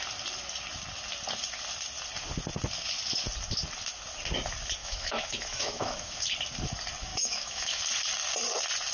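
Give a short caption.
Sliced onions sizzling in hot oil in an iron kadai.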